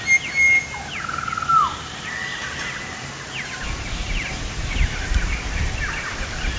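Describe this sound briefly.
Wild birds calling: many short calls and chirps, scattered through the whole stretch.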